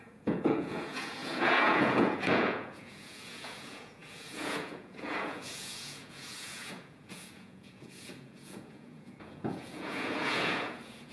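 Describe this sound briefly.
A plywood crosscut-sled base is slid back and forth over a table saw's top.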